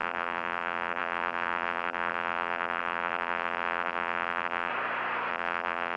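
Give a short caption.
Steady hiss of an open radio communications loop between transmissions, with a low electrical hum underneath.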